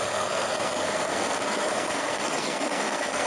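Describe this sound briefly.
CSX freight train of locomotives and autorack cars rolling past close by with a dense, steady rush of wheel and rail noise.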